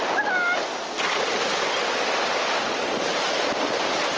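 Sea surf washing on the beach, with wind buffeting the microphone in a steady rushing noise. A brief high gliding call sounds about half a second in.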